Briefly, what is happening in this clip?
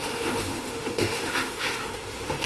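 Chicken curry sizzling in a stainless steel pot over a steady hum.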